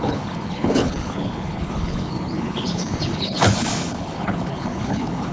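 Narrow-gauge steam locomotive moving slowly towards the listener, giving one loud hissing chuff of exhaust steam about three and a half seconds in. Birds chirp faintly in the background.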